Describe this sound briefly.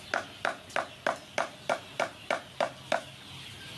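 Cleaver chopping pork into mince on a wooden chopping board.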